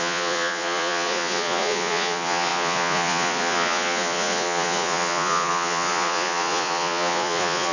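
Several KZ125 shifter karts' 125 cc two-stroke engines running on track, their overlapping high engine notes rising and falling as the karts accelerate and slow through the corners.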